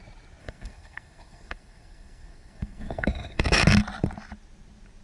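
Water and handling noise on a submerged action camera: faint scattered clicks and knocks, then a loud rush of water lasting about half a second, about three and a half seconds in.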